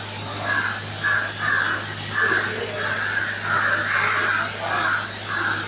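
Crows cawing faintly over and over in a long, irregular series, about two caws a second, over a steady low hum. A brief sharp rising squeak comes near the end.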